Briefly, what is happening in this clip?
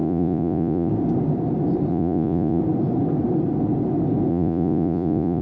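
Steady cabin noise inside a Boeing 737-800 in flight: the drone of its CFM56-7B turbofan engines mixed with the rush of air over the fuselage, a constant deep hum at an even level.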